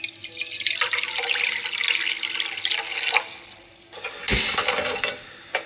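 Water pouring from a glass jug into an empty nonstick kadai, splashing for about three seconds. About a second later comes a sharp click and a short hiss as the gas burner is lit, then a smaller click.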